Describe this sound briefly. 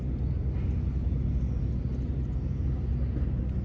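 Steady low rumble of background noise, with a few faint short high chirps.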